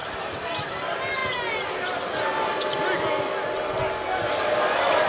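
A basketball being dribbled on a hardwood court, a run of short bounces over steady arena crowd noise, with voices shouting in the crowd.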